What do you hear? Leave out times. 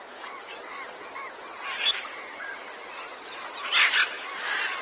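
Several wild birds chirping and calling over the steady rush of a small stream running over rocks.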